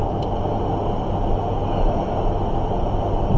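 Steady low rumbling background noise with a constant low hum underneath.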